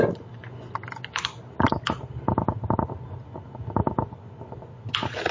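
Slime tyre sealant being squeezed from its plastic bottle through the hose into an inner tube's open valve stem, with irregular crackling clicks and gurgles as the sealant and trapped air sputter through.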